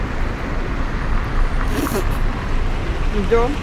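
City street traffic noise: a steady low rumble of passing cars, with a brief faint voice about three and a half seconds in.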